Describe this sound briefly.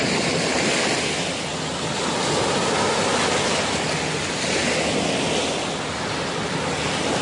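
Small sea waves breaking and washing up a sandy beach, a continuous surf wash that swells and eases.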